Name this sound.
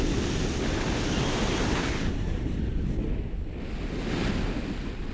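wind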